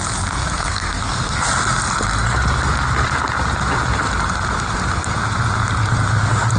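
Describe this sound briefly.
Hot oil sizzling and crackling steadily in a pan as battered pieces of beaver meat deep-fry.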